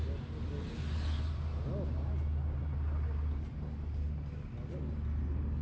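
Yamaha FZ 15 motorcycle riding steadily in traffic: a steady low engine drone under rushing wind noise on the helmet microphone.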